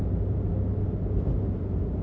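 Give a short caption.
Car cruising at expressway speed, heard from inside the cabin: a steady drone of tyre and engine noise, with a faint steady whine over it.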